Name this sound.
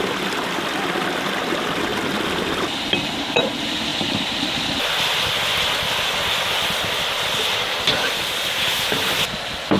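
knife chopping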